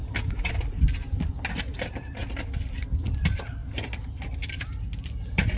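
Soil and small stones scooped and rubbed by hand in a black plastic planting pot: a run of irregular small scrapes, clicks and rustles over a low steady rumble.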